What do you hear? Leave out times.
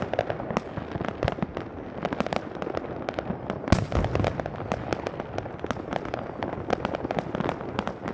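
Fireworks going off without a break: a dense crackle of many small reports, with louder booms now and then.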